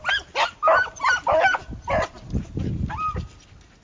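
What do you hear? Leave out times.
Beagle baying on a rabbit's trail.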